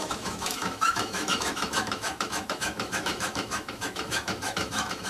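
Light bulb being unscrewed from the bathroom fan's light socket: its threaded base grates in the socket in a quick, even run of short rasping scrapes, with one louder scrape near the end.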